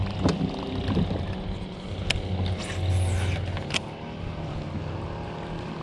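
Boat's electric trolling motor humming steadily. Over it, a baitcasting reel gives a few sharp clicks, with a brief high whirr about two and a half seconds in as line pays off the spool on a cast.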